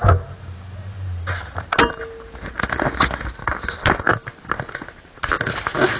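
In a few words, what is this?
car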